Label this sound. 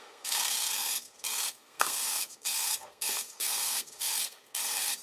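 spray can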